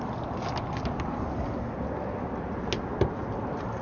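Steady outdoor background noise with a few faint light clicks, two of them close together about three seconds in.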